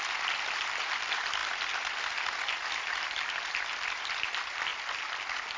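Audience applauding, many hands clapping in a dense, steady patter that eases slightly near the end.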